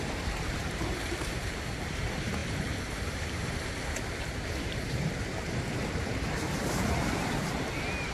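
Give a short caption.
Small sea waves washing steadily over and around black volcanic rocks along a shore, with wind on the microphone adding a low rumble.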